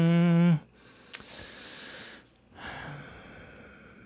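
A sustained electric-piano chord, its pitch wavering slightly in lo-fi style, stops abruptly under a second in. Then come two soft breaths or sighs close to the microphone.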